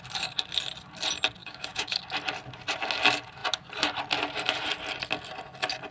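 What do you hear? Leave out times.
Metal keys on a steel split ring jingling and clinking, with many irregular small clicks as the ring is worked around onto a small circuit board.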